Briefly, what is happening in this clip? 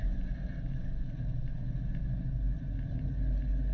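Cammed 5.3-litre V8 of a GMC Sierra heard from low on the truck's side.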